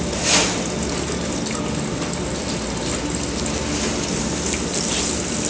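Water running steadily into a small ornamental pond, a continuous trickling rush, with one brief louder swish about half a second in.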